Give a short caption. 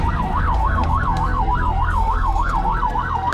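Police car sirens in a fast yelp.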